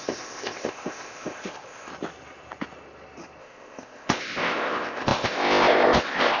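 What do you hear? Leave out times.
12-shot consumer fireworks cake (Xplode GRIP, 18 mm calibre).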